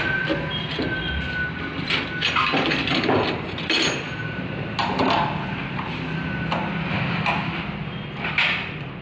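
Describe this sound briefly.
Metal clicks and knocks as the parts of a Bosch VE diesel injection pump's boost diaphragm assembly are handled and fitted by hand.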